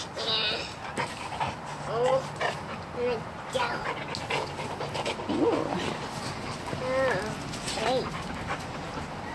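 A dog whining, about five short high cries that rise and fall in pitch, spread out over several seconds.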